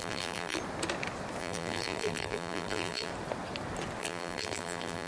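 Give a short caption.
A campfire in a small metal fire pan being poked and stirred.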